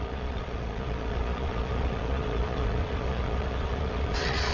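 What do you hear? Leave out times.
Semi truck's diesel engine running with a steady low rumble.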